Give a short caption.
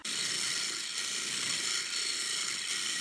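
A wood lathe spinning a pine vase blank while a hand-held turning tool, and later a handful of wood shavings, rubs against the turning wood: a steady scraping rub.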